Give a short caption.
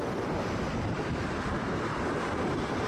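Airbus A320 airliner on short final for landing: a steady rushing jet noise, mixed with wind buffeting the microphone.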